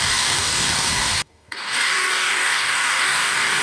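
Power drill with a 3.5 mm bit drilling screw holes through the readout's base-plate holes into the planer. It stops briefly about one and a half seconds in, then runs again more evenly.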